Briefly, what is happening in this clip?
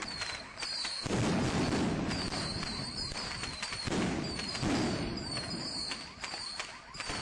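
Firecrackers and ground fireworks going off in dense, rapid volleys of sharp bangs and crackling that surge and ease through the whole stretch. Short high whistles repeat over the bangs.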